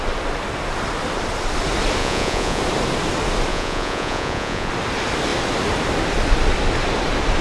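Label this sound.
ocean waves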